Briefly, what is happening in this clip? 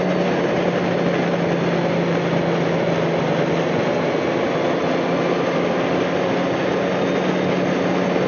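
Honda Gold Wing GL1800's flat-six engine running at a steady cruise under a constant rush of wind and road noise, heard from a camera on the moving motorcycle. The engine's pitch drifts slowly up and down as the road speed changes.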